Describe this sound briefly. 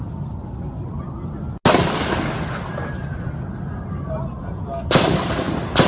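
Three gunshots with echoing tails.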